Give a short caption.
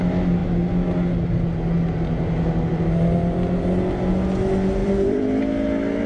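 Honda S2000's four-cylinder engine heard from inside the cabin, revving up again and again, climbing in pitch and falling sharply at each gear change.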